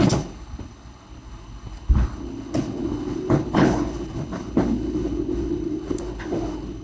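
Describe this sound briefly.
Power drill running in two bursts.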